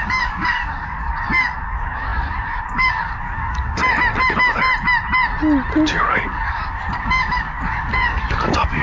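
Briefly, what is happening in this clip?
A large flock of geese calling high overhead: many overlapping honks and yelps run on without a break, with a few lower calls mixed in.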